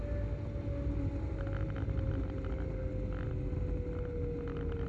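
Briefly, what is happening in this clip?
Zipline trolley pulleys running along the steel cable.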